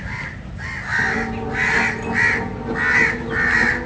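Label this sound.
crow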